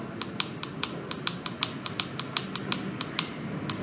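Keypad buttons on an energy meter pressed over and over, a rapid run of sharp clicks at about five a second, stepping the ratio setting down one digit.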